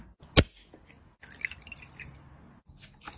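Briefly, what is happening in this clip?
Eating at a table: chewing and handling of shellfish and tableware.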